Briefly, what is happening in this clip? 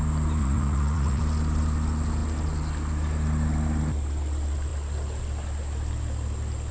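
Steady high-pitched chorus of summer insects buzzing.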